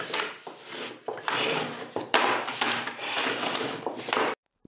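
Pine boards being handled and slid against one another: wood rubbing with light knocks, which cuts off abruptly near the end.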